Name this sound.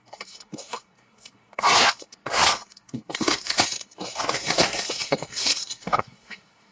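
plastic wrap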